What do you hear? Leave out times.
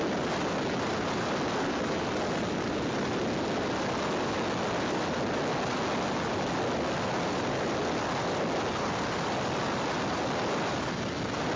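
Freefall wind rushing over the skydiving camera flyer's microphone just after the exit from the aircraft.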